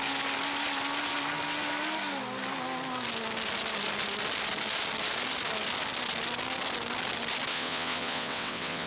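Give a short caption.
Inside an autocross car's cabin.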